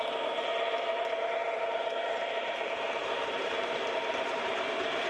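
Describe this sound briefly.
MTH O gauge model diesel locomotive pulling a freight train on three-rail track: the steady running of its motors and gearing and the wheels rolling over the rails, with a steady whine.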